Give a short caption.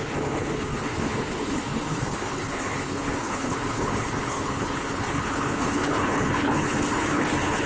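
Komatsu wheel loader's diesel engine running under load while its front plow blade pushes heavy snow.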